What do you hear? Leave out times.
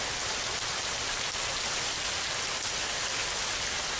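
Steady rain falling, an even hiss with scattered individual drop hits.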